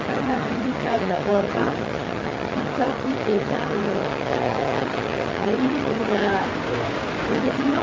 Barreiro, Puerto la Paloma, Departamento de Rocha, Uruguay - la paloma - raining
Heavy rain and some voices.